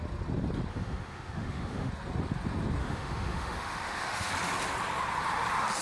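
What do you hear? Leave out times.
A peloton of road bicycles riding past close by.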